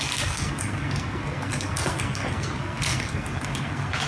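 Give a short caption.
Light, scattered plastic clicks and taps from fingers working at the Hubsan H501S quadcopter's plastic shell to open its battery compartment, over a low steady hum.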